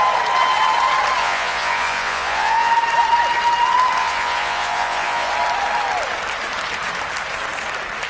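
Large arena audience applauding, with high held cheers and whoops over the clapping. It gradually dies down near the end.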